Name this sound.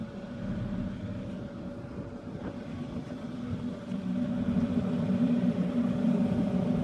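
car engine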